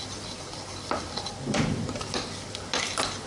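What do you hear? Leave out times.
Steel spoon beating thick dhokla batter in a ceramic bowl just after Eno fruit salt is added, scraping and clinking against the bowl's sides and base.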